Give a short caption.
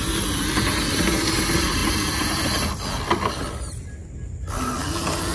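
Mechanical whirring and gear clatter that runs in spurts, breaking off briefly several times.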